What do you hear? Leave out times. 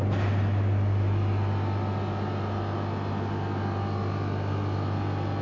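Steady low electrical hum from a 5-axis CNC bridge saw for stone, running with its blade not cutting.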